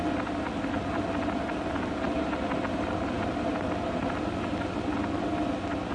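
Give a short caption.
Steady faint hiss and low hum with a couple of faint held tones. No voices or distinct events.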